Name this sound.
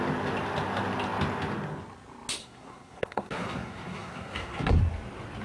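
model train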